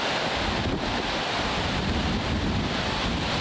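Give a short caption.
Hurricane-force wind blowing steadily and loudly, rushing through the trees and buffeting the camera microphone with an uneven low rumble.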